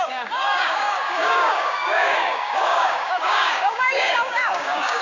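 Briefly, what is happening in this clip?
Crowd cheering and whooping, many voices shouting over one another.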